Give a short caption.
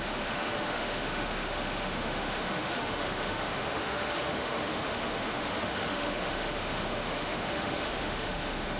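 Electric locomotive-hauled passenger train pulling into a station platform: a steady rolling and wheel noise from the locomotive and coaches.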